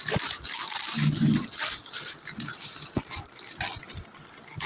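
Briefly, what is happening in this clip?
Plastic courier mailer bag crinkling and crackling as it is handled and torn open by hand, in short irregular rustles.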